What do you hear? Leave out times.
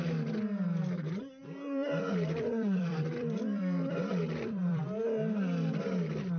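Male lions roaring together.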